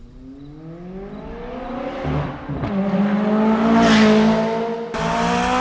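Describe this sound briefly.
McLaren 570S's 3.8-litre twin-turbo V8 accelerating hard through the gears. Its note climbs in pitch and drops sharply at each upshift, over and over, with a couple of sharp cracks.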